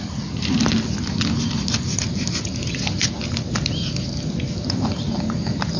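Baby monkey chewing and smacking on grapefruit flesh: scattered soft clicks, with a sharper click about a second in and another near three seconds.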